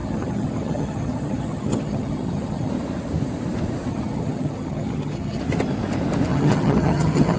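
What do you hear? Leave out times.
Power wheelchair rolling over interlocking paving stones, a steady rattle of its wheels on the pavers with scattered clicks, and no grinding from the gearbox.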